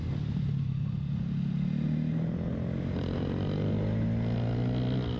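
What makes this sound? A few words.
motorcycle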